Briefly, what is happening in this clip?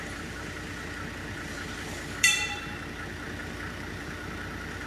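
Safari vehicle engine idling steadily.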